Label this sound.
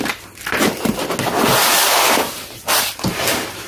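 canvas rustling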